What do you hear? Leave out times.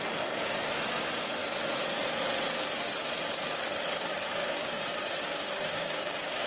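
Running 35 mm film projector and its lamphouse cooling in a projection booth: a loud, steady mechanical whir with one steady tone through it.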